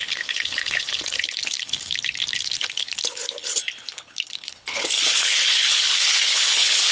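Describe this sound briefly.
Fish frying in hot oil in a wok, crackling and spitting, with the scrape and clink of a spatula.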